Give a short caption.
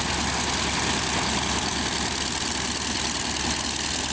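F4U Corsair's Pratt & Whitney R-2800 eighteen-cylinder radial engine running at low taxi power, with the propeller turning.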